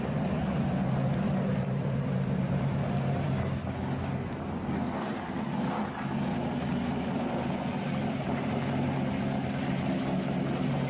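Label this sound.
car exhaust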